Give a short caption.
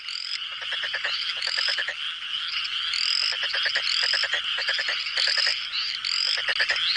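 A dense frog chorus of overlapping croaks and rapid pulsed trills.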